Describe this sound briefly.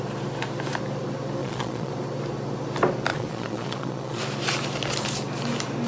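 Paper dollar bills rustling and crinkling as a stack is counted by hand, in short, irregular soft crinkles, over a steady low hum.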